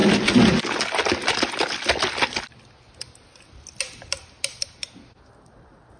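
Coffee poured from a bottle over ice cubes in a glass mason-jar mug, splashing and gurgling, stopping suddenly a little under two and a half seconds in. After that, scattered faint clicks and crackles as the ice settles and cracks in the cold drink.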